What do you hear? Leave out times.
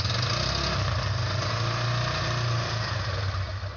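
2017 Hero Glamour FI's 125 cc single-cylinder four-stroke engine heard at the exhaust outlet, revved again and again with short throttle blips that rise in pitch and fall back toward idle between them.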